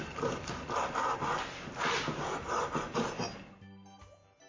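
Chef's knife cutting squid on a wooden cutting board: a run of cuts, each stroke knocking and scraping the blade against the wood, pausing shortly before the end.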